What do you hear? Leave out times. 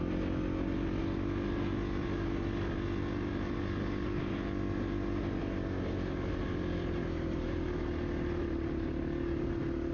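250 cc four-stroke single-cylinder trail bike engine running steadily under the rider on a dirt track, its pitch shifting a little with the throttle.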